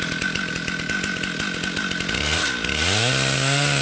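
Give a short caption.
Stihl MS 661 two-stroke chainsaw on an Alaskan chainsaw mill, ripping a log lengthwise into boards.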